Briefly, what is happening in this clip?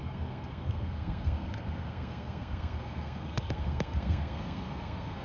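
Steady low rumble of a moving vehicle, with scattered clicks and knocks.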